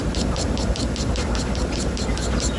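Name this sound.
pencil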